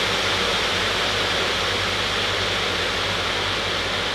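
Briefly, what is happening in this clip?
Alienware m15 R2 gaming laptop's cooling fans blowing a steady rushing hiss under a combined CPU and GPU stress test.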